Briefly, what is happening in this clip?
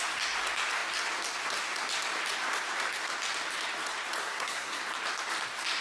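Church congregation applauding steadily.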